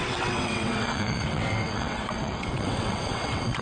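Radio-controlled P-47 Thunderbolt model's motor and propeller on a low fly-by, its pitch falling as it passes and then holding steady. A sharp click near the end.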